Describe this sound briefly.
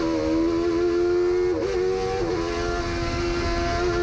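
Speedcar GTR race car's engine heard from inside the cockpit, running at high revs under throttle. Its pitch climbs steadily.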